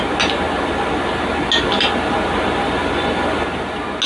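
Close-up eating sounds: quiet chewing with four short clicks, two close together midway and the loudest near the end, over a steady low background hum.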